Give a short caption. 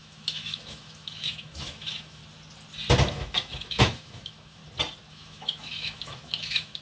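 Potato being peeled by hand: many short scraping strokes of a blade against the skin. A few sharper knocks stand out.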